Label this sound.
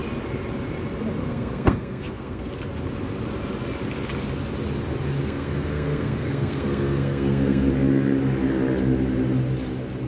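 bus engine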